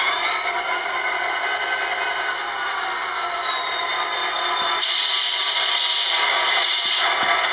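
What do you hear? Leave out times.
Model diesel locomotive's DCC sound decoder playing a diesel engine starting up.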